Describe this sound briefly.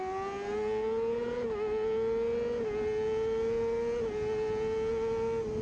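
Kawasaki ZX-6R 636's inline-four engine at racing speed, heard from on board the bike.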